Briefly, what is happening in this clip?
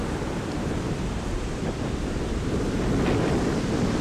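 Sea waves breaking and washing onto a shingle beach, with wind buffeting the microphone.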